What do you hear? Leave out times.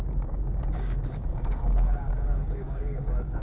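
Car driving slowly along a rough, patched lane, heard from inside the cabin.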